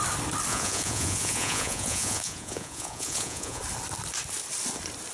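Footsteps of several people crunching and rustling through dry grass and palmetto brush, with a couple of sharp snaps along the way.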